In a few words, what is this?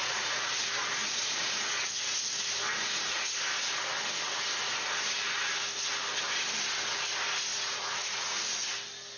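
hand dryer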